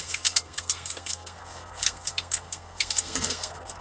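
Plastic wrapper of a trading-card pack crinkling in the hands as it is turned over, in scattered small clicks and crackles over a low steady hum.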